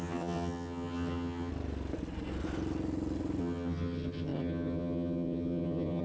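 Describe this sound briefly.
Yamaha Raptor 700 sport quad's single-cylinder four-stroke engine running and revving up and down as it is ridden over a rough trail, with knocks and clatter from the bumps.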